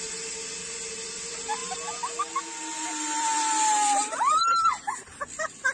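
A zipline trolley runs along its steel cable with a steady whirring hiss. A woman riding the line screams, first in a long held cry, then in a sharp rising-and-falling scream about four and a half seconds in, followed by short exclamations.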